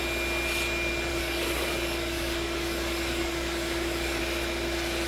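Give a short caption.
Shop vacuum running steadily, a constant hiss with a steady hum, as it sucks up metal chips from a freshly milled surface.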